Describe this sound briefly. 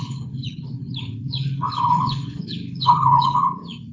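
Zebra doves (perkutut) cooing in repeated short phrases of rolling notes, a few ending in a long held note, with continuous rapid higher-pitched chirping of small birds throughout and a steady low hum underneath.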